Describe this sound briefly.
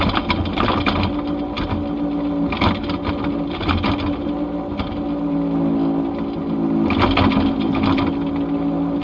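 Small boat's outboard motor running steadily at speed, with the hull slapping hard through waves at irregular intervals and the rush of spray.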